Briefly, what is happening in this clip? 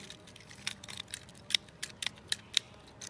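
Plastic toy scoop scraping and crunching through damp sand, with irregular clicks and rattles of small plastic toy trucks being dug out and handled.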